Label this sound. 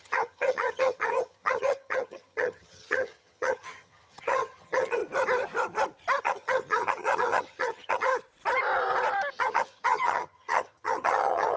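dog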